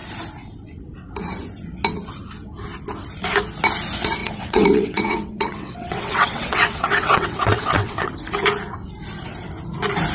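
Steel spoon stirring and scooping a thick, wet grey paste in a glass bowl, with irregular clinks and scrapes of metal on glass, busiest in the middle of the stretch.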